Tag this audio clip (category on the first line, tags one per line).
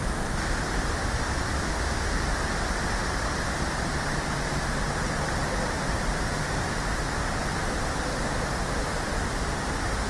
Soundscapes > Nature
soundscape
artistic-intervention
nature
phenological-recording
raspberry-pi
sound-installation
natural-soundscape
field-recording
weather-data
alice-holt-forest
modified-soundscape
data-to-sound
Dendrophone